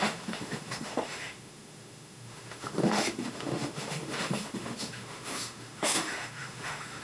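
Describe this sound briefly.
A pug darting and pouncing on carpet after a laser dot, making a string of short, sharp scuffling noises at irregular intervals.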